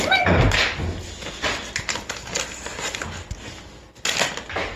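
Foil gift wrapping rustling and a puppy's light taps on a tile floor as the dog noses the present, with a sharper crackle about four seconds in.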